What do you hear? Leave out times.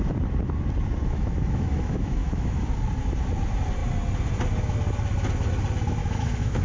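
BMW R 1200 C motorcycle's boxer-twin engine running steadily while cruising, under heavy wind and road rush.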